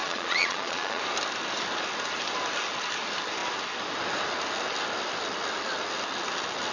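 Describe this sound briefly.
Steady rushing of wind over an action camera's microphone together with road-bike tyres rolling on asphalt while riding.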